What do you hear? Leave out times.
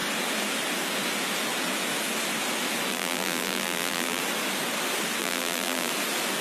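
Waterfall pouring down a rock face into a rocky stream.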